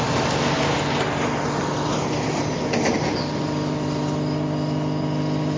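Small blimp's engines and ducted propellers running with a steady, even drone during the takeoff sequence.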